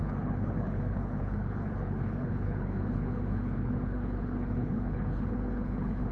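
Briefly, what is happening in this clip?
Steady hum and rumble inside the passenger car of the Solo Ekspres diesel multiple-unit train as it slows to a stop at a station platform.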